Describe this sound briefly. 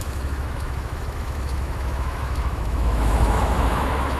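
Street traffic with a steady low rumble.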